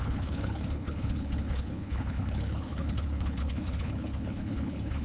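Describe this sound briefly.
McCormick-Deering Super M tractor's four-cylinder gasoline engine running steadily at road speed.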